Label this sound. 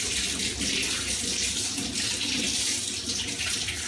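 water tap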